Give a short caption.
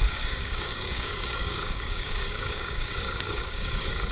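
Reciprocating saw cutting through wooden boards.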